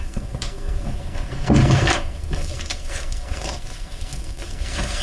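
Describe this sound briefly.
Silicone spatula scraping thick peanut butter cream cheese filling from a glass mixing bowl and spreading it in a foil-pan pie crust: soft, irregular scraping and squishing.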